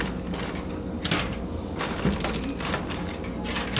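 Aluminium foil and a plastic zip-top bag crinkling in several short rustles as vegetables are pulled from the bag and laid on the foil by a gloved hand.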